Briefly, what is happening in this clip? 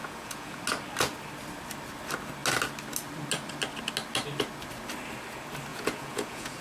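Small screwdriver undoing the little screws on an HP TC1100 tablet's metal heat shield: scattered, irregular light clicks and taps of metal on metal, a few sharper than the rest.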